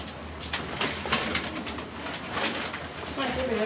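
Footsteps and pushchair wheels knocking over a lift's metal door sill as people step in and out, with a string of short clicks over a low steady hum and voices in the background.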